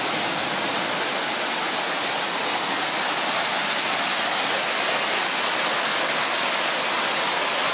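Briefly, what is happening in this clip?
Mountain stream cascading down a small waterfall and over boulders.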